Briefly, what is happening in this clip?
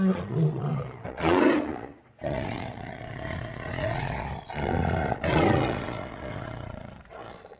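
Big cats roaring in several short takes, one after another.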